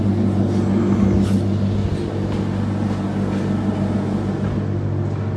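Powered wheelchair's electric drive motors humming steadily as it moves, with a few faint light knocks.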